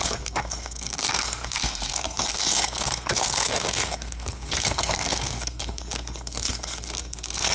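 Thin clear plastic wrap being torn and peeled off a cardboard paint box, crinkling in irregular bursts under the fingers.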